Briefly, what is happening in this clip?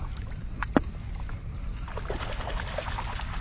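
Steady low rumble of wind and water on the move.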